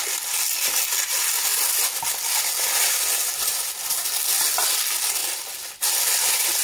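White tissue paper rustling and crinkling steadily as it is pulled open and unfolded from around products in a cardboard box, with a brief break about five and a half seconds in.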